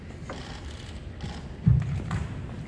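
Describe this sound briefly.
Room noise in a large hall, broken by a handful of scattered knocks and thumps as people move about and objects are set down on a table.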